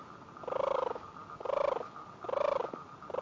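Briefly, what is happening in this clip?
A run of animal calls.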